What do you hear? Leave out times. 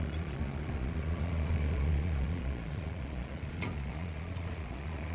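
Belt-driven piston air compressor coming on and running steadily, the switch having closed as its spring is tightened.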